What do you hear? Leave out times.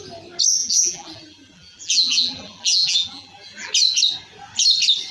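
Long-tailed shrike (cendet) calling.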